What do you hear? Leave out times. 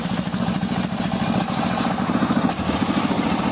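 Stationary engine running steadily and belt-driving a large homemade circular saw blade, with the continuous loud hiss of the blade ripping through lamtoro (leucaena) wood.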